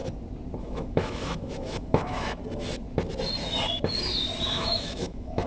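Graphite pencil drawing on paper: faint scratching strokes as the outline is sketched.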